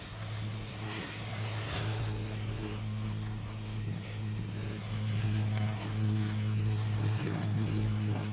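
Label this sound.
boat engine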